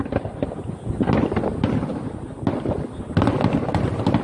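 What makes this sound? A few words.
fireworks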